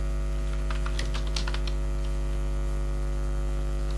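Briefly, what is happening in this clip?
Computer keyboard typed on in a few short bursts of key clicks, over a steady electrical hum.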